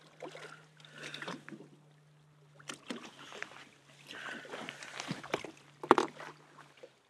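Steady low hum of a boat's motor, with scattered light clicks and knocks over it.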